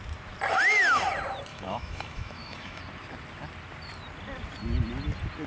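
Electric ducted fan of a model BAE Hawk jet briefly run up and back down, a whine that rises and falls within about a second.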